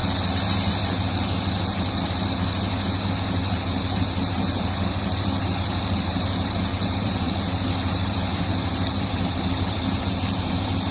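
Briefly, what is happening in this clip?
Four-wheel paddlewheel aerator running on a fish pond. Its motor hums steadily while the paddle wheels churn and splash the water to aerate it.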